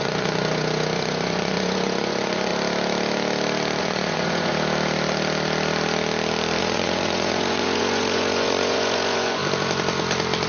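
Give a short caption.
Heavily modified Honda GX200 single-cylinder four-stroke go-kart engine running loudly.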